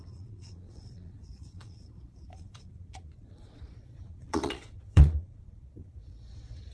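Light clicks of metal rear-shock parts being handled, then two knocks a little over half a second apart about halfway through, the second louder with a dull thud.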